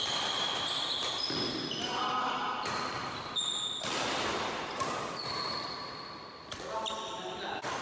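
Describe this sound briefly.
A badminton rally.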